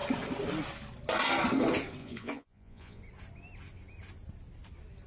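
Pond water splashing and sloshing as metal dishes are rinsed by hand, with a loud splash about one and a half seconds in. It cuts off suddenly just past halfway, and birds then chirp over faint ticks of a knife cutting snake gourd on a wooden board.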